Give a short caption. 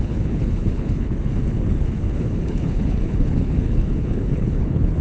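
Wind buffeting an action camera's microphone in flight under a tandem paraglider, a steady low rumble with no let-up.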